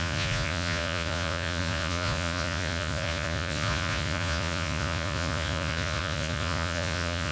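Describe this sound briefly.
Steady rush of moving water heard underwater in a pond, with a constant low hum beneath it.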